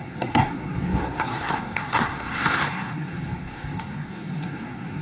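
Handling of phone-box packaging as the wrapped earphones are taken out of the tray: a few sharp clicks about half a second in and around two seconds, a short rustle of the wrapping just after, and one more click around four seconds.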